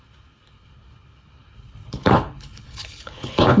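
Small metal jewellery pliers knocking against a tabletop as they are put down: a quiet stretch, then a sharp clack about halfway through and a second knock near the end.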